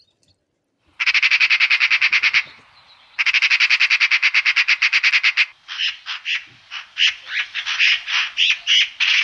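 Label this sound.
magpie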